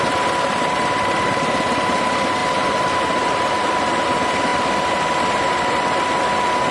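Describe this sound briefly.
MH-60 Sea Hawk helicopter running at a hover: a loud, steady rushing drone with a constant high whine over it.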